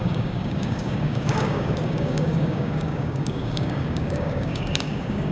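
Paper rustling and crackling in short, scattered bursts as an origami swan is folded and creased by hand, over a steady background hum.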